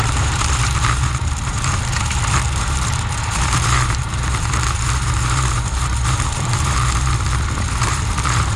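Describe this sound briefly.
Wind rumbling over the microphone while cycling at speed: a loud, steady low rumble with a steady higher hum above it.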